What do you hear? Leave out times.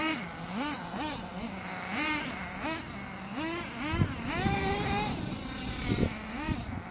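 Twin nitro engines of a Hot Bodies Lightning GTX2 radio-controlled monster truck, revving up and falling back again and again as the truck is driven.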